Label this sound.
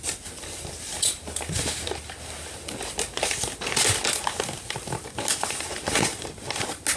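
tissue paper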